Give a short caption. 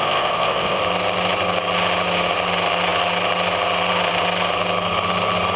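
A tricopter's electric motors and propellers whining steadily in flight, several tones at once that shift a little in pitch as the throttle changes, over a hiss of rushing air, heard from the camera on board.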